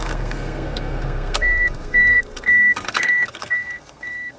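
A 1998 Ford Escort's engine running, then going quiet about one and a half seconds in, as it is switched off. The car's warning chime then beeps steadily, about twice a second, and a few clicks and knocks of the door and controls sound alongside it. The chime is the reminder that the key is still in the ignition.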